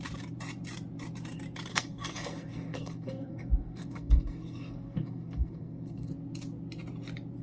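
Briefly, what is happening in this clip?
Scissors snipping through a sheet of paper in short, irregular cuts. A faint, steady low hum runs underneath.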